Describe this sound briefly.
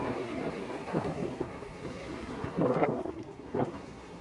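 City street traffic noise, a vehicle passing close by.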